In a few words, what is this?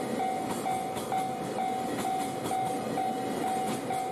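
freight train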